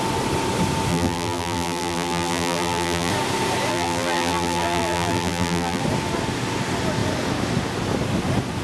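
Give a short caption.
Motorboat under way: the engine running steadily under the rush of water churning in its wake, with wind buffeting the microphone.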